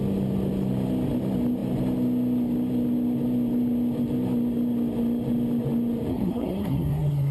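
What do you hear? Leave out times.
Race truck's engine heard from inside the cab, running steadily at low revs as the truck rolls slowly.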